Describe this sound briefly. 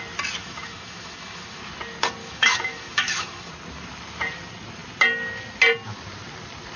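Greens and pork stir-frying in a wok: a steady sizzle, with a metal spatula scraping and clanking against the wok in irregular bursts.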